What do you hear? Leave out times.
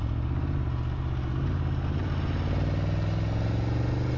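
Superbike engine running while riding.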